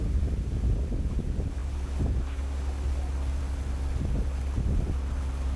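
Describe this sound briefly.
A river ferry boat's engine running with a steady low rumble, water rushing and splashing along the hull, and wind on the microphone.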